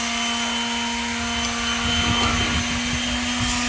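A motor running steadily at one even pitch, with some low rumbling and knocks about halfway through.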